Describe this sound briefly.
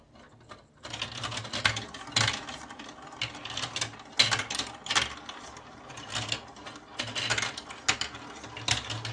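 Plastic balls rolling and rattling through a plastic block marble run: they whirl around the funnels and clatter down the chutes, with frequent sharp clacks as they drop through holes and knock into one another.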